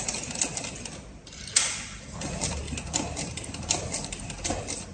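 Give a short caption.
Cowboy CB4500 heavy-duty cylinder-arm sewing machine stitching thick vegetable-tanned leather, its needle mechanism clacking in a fast, even rhythm.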